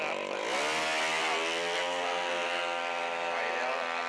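Drag-racing motorcycle engine jumps to full, screaming revs about a second in and holds there steadily as the bike leaves the start line.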